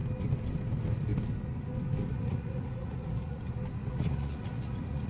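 Electric tricycle (e-bike) riding along a paved road: a steady motor whine over a constant low rumble of tyres and wind.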